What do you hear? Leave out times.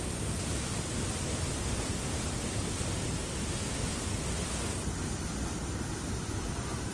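Maligne River white water rushing through a narrow rock gorge below: a loud, steady rush of water with no break.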